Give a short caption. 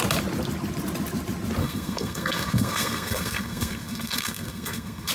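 Water sloshing and trickling, with scattered sharp clicks and knocks.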